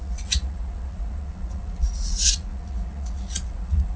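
Magic: The Gathering trading cards sliding against each other as they are flipped one by one through a hand-held stack: three short papery swishes, the middle one longest, over a low steady hum. A soft low bump near the end.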